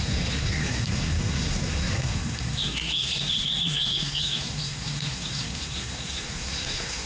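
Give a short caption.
Outdoor ambience: small birds chirping.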